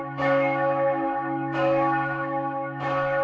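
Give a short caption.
Large bronze church bell swung for ringing, heard close up in the belfry.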